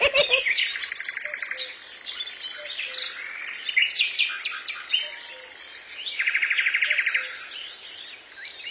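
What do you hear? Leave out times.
Wild birds chirping and singing, several overlapping calls: short sharp chirps, whistled notes and a few buzzing trills.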